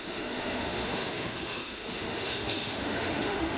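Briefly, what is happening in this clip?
Loaded coal gondola cars rolling past, their steel wheels squealing against the rail in shifting high-pitched tones over a steady rumble and clatter of the train.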